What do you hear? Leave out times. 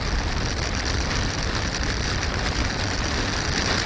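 Radio-controlled model airplane taxiing, heard through its onboard camera's microphone.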